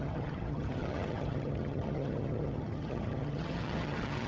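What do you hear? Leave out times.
Wind and water noise.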